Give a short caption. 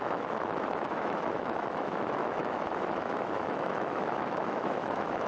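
Steady rush of wind over the microphone of a camera mounted on a bicycle's stem during a fast downhill ride.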